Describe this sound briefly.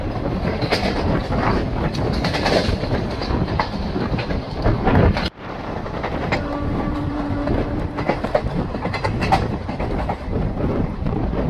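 Indian Railways passenger coach running at speed, heard from its open doorway: wheels clattering over the rails under a steady rush of running noise.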